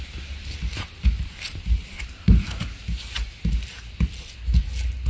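Plastic cling wrap crinkling and rustling under hands pressed and rubbed across it, smoothing a glue-soaked paper napkin flat onto a wooden tabletop, with soft thumps of the hands on the table, the loudest about halfway through.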